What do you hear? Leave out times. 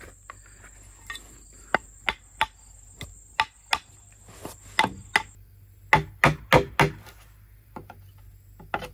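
Bamboo being chopped: sharp strikes in quick bursts of two to five.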